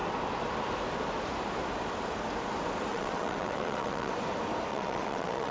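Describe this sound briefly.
Steady outdoor background noise of wind and distant traffic, with a faint constant hum and no distinct events.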